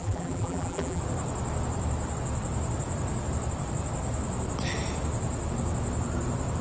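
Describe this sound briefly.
Crickets trilling in a steady, high-pitched, evenly pulsing chirr.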